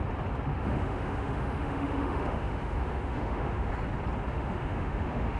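Scania tanker truck's diesel engine running as the rig moves slowly past, heard as a steady, even low noise with outdoor background.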